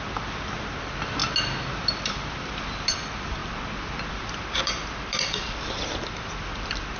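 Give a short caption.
Metal spoons and forks clinking against ceramic soup bowls as several people eat: scattered sharp clinks with a short high ring, about ten spread across the stretch.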